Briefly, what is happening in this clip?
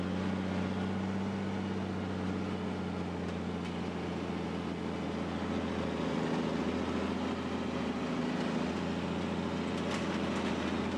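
Timberjack 450C cable skidder's diesel engine running steadily, heard from inside the operator's cab.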